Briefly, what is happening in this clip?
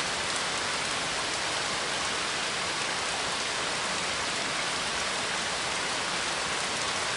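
Steady rain falling on a surface: an even, unbroken hiss.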